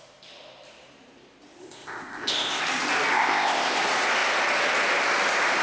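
Audience applause breaking out about two seconds in after a quiet stretch, then holding steady and loud.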